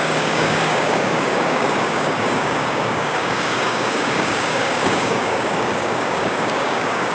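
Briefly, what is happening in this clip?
Steady wash of waves on the shore mixed with wind noise on the microphone.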